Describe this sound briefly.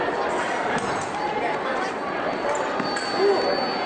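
Voices of a crowd in a large hall, with scattered short metallic clinks typical of fencing blades touching.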